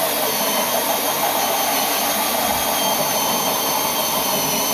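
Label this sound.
hole saw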